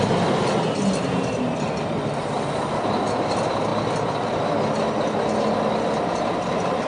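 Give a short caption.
A 1995 Mack CH612 dump truck's Mack EM7 diesel engine running as the truck drives slowly, with a steady low engine note.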